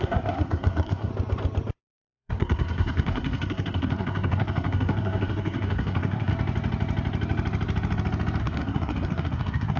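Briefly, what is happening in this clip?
Two-wheel walking tractor's single-cylinder diesel engine running steadily under load while ploughing, with a rapid, even pulse.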